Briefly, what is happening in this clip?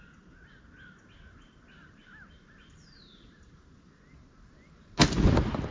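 Birds chirping faintly outdoors.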